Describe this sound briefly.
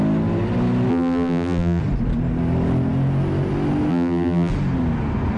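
Turbocharged Toyota 2JZ straight-six in a Volvo 240 wagon, heard from inside the cabin, pulling hard under acceleration with its pitch climbing.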